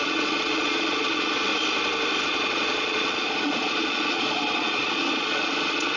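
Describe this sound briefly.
Microlux 7x16 mini lathe running steadily, its motor and drive giving a whine of several steady tones while a brass disc is turned on an aluminium arbor.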